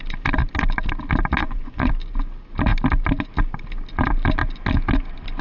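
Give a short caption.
Mountain bike clattering over a rough dirt trail.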